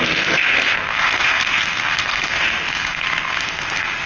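Audience applauding, dense at first and then thinning to scattered claps.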